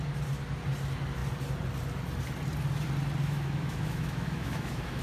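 A vehicle engine running steadily nearby: an even, low hum that holds unchanged.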